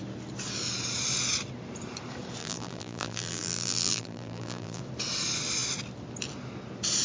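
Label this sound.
spray paint can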